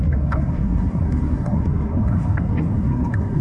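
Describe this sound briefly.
Steady low rumble and faint hum around a small fishing boat on the water, with scattered light clicks.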